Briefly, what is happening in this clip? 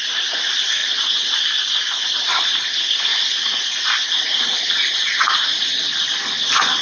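Steady, high insect chorus from the forest, faint throughout. Three short, sharp sounds stand out over it.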